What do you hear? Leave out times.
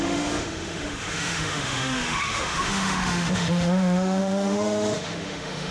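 Race car engines revving hard, pitch climbing and dropping again and again through gear changes, as cars pass one after another in a hill climb.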